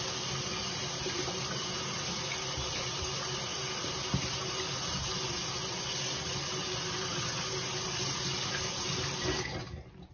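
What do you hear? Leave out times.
Bathroom sink tap running steadily into the basin.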